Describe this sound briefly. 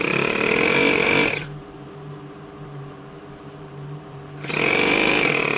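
Miniature two-cylinder four-stroke model engine fitted with a blow-through centrifugal supercharger, running.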